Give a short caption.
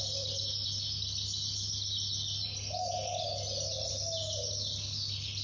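Birds chirping and twittering without a break.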